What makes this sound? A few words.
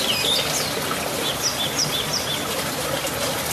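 bird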